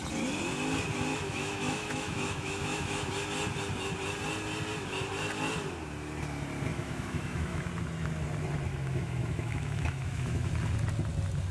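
Fox-body Mustang 5.0 V8 revving up hard and held at high revs for about six seconds while the rear tyres spin in a burnout. It then drops to a lower, steady engine rumble, with a brief rising rev near the end.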